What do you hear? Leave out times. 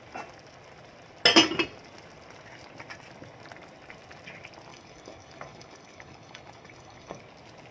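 Wooden spoon stirring chicken into a simmering sauce in a stainless steel pan: scattered soft clicks and pops from the bubbling sauce and the spoon.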